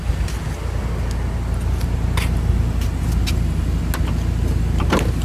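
A BMW X1 door shuts with a sharp knock, then a steady low hum with a few faint ticks, and a click about five seconds in as the tailgate's release switch is pressed and the latch lets go.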